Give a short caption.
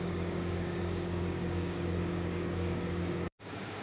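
Steady low mechanical hum under a wash of noise.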